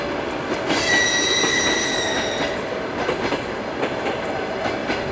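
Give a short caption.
Passenger train hauled by an EP1M electric locomotive rolling past, with steady wheel noise and clicking over the rail joints.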